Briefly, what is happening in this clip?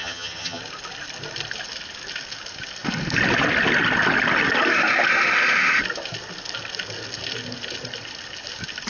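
Scuba breathing through a demand regulator, heard underwater.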